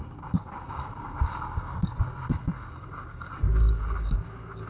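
Wind buffeting the microphone of a camera on the bow of a boat under way, in irregular low thumps over a steady rush of wind and water, with one longer, stronger gust about three and a half seconds in.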